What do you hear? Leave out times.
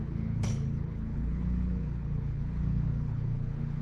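Riding lawn mower's small engine running steadily under load while mowing.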